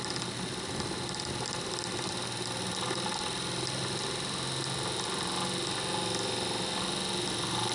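Small DC motor spinning a Newton's colour disc, running with a steady hum that grows slowly louder as its supply voltage is turned up. Scattered light clicks, bunched about one and a half seconds in.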